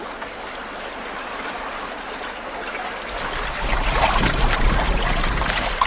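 Water rushing and trickling along the hull of a small sailing yacht under way. About three seconds in, wind buffeting the microphone comes in with a low rumble, over louder splashing of waves against the boat.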